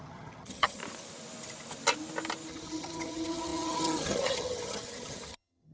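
A small electric motor whirring steadily for about two seconds, then dropping in pitch as it winds down, among sharp metal clicks and clanks of work in a car's engine bay.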